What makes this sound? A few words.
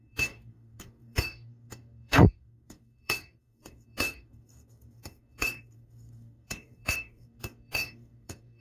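hammer on anvil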